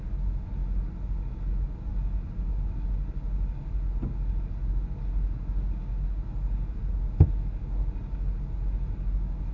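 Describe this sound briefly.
Steady low engine and road rumble of a semi-truck heard from inside the cab.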